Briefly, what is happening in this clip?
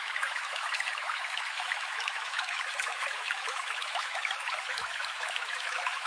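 Steady bubbling and trickling water, a dense run of tiny pops and splashes, with no deep sound under it.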